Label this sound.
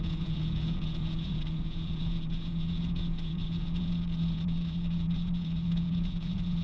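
outboard motor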